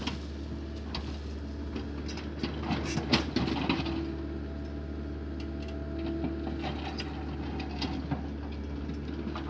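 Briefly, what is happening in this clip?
Komatsu hydraulic crawler excavator running steadily while its bucket digs into soil and roots, with scraping and sharp cracks of breaking wood and earth.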